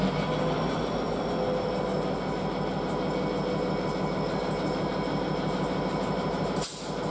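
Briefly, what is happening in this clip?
British Rail Class 59 diesel locomotive's two-stroke EMD V16 engine working hard as it pulls away with a heavy loaded stone train.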